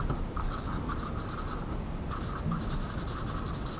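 Pen writing a line of words on a whiteboard: faint, short scratching strokes in quick succession.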